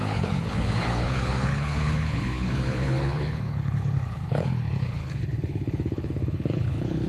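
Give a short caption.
Several off-road dirt bikes riding past on a dirt track, their engines revving up and down as they accelerate and ease off.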